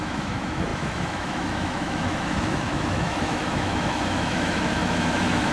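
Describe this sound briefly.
Heavy diesel machinery running steadily: first a motor grader.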